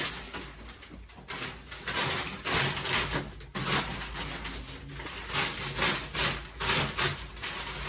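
Irregular rustling and crinkling of paper as old newspaper liners are pulled off a kitchen counter slab and fresh paper is laid down, in short uneven strokes.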